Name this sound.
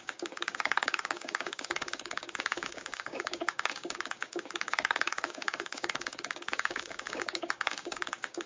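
clicking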